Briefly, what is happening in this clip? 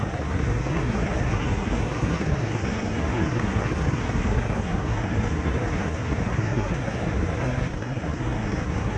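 Steady wind rush on the microphone mixed with the tyre and road noise of a car driving along a gravel road, picked up by a camera mounted on the car's bonnet.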